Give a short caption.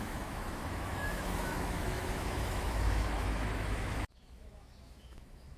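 Road traffic: cars passing on a busy street, a steady rush of engines and tyres.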